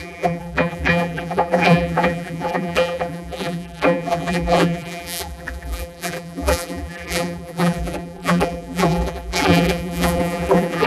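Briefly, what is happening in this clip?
Steel pry bar scraping and clicking against a rusty Jeep Wrangler rear coil spring as the spring is levered out of its perch. Irregular scrapes and knocks, louder now and then.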